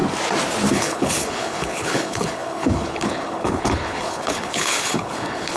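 Irregular faint knocks and clicks, a few with a low thud, over a faint hiss.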